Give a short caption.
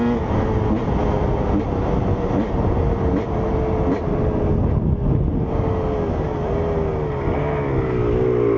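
Honda CR250 two-stroke single-cylinder dirt bike engine revving hard under load as it is ridden through the gears, its pitch rising and falling again and again.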